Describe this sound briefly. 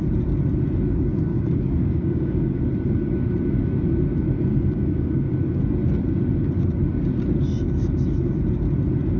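Steady low roar of a jet airliner cabin in flight, engine and airflow noise.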